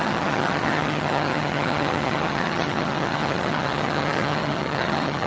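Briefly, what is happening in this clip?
Steady road traffic noise from vehicles running along a city street.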